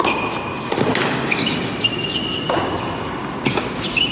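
Tennis ball being struck by rackets and bouncing on an indoor court during a point, a series of sharp knocks, with several high squeaks of players' shoes in between.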